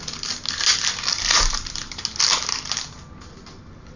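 Foil wrapper of an Upper Deck hockey card pack crinkling as it is handled and opened, with louder crackles about one, one and a half and two and a half seconds in.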